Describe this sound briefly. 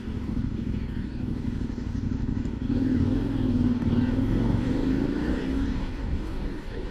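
KTM 1090 R motorcycle's V-twin engine running at low street speed.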